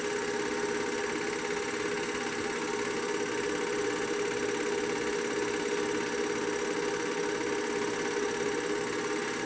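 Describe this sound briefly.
Steady mechanical hum of a film projector running, with a constant pitch and even hiss.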